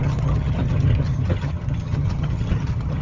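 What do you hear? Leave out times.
Pickup truck towing a stock trailer driving off down a snowy lane: a steady low engine and road rumble.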